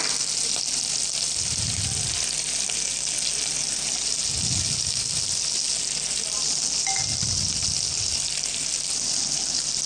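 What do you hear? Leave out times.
Pieces of offal frying in foaming butter in a nonstick pan: a steady sizzle with a few sharp pops of spattering fat scattered through.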